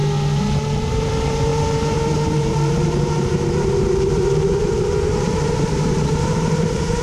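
FPV quadcopter's brushless motors whining steadily as the craft sits on the ground, with a low rumble under several held tones, one of them slowly rising in pitch.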